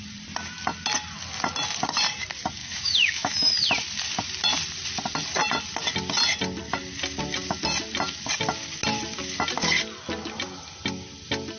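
Spiced fish mixture being stirred and scraped with a spatula in a large metal wok, sizzling as it fries, with a busy run of scrapes and clacks of the spatula against the pan.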